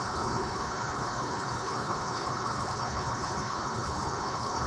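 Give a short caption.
Vacuum cleaner running steadily, a constant loud rushing noise that neither rises nor falls.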